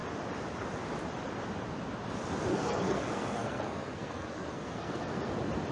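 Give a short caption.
Sea waves washing in.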